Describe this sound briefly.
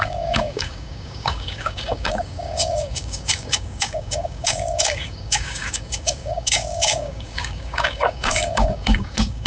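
Forest birds calling.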